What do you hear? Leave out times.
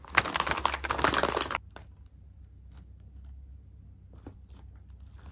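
Foil-lined potato chip bag crinkling loudly as it is handled and pulled open.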